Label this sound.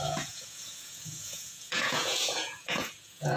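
frying pan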